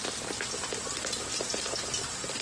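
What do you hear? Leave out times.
Bacon frying in hot fat, crackling with irregular small pops and spits over a steady sizzle.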